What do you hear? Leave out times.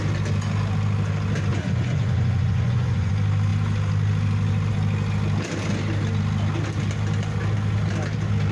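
Diesel engine of a Sonalika tractor running at a steady speed as it pulls a trailer, a constant low hum with no revving.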